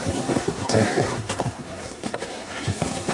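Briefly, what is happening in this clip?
Irregular knocks and scuffing on wooden planks as a person climbs into a wooden tree hut and sits down.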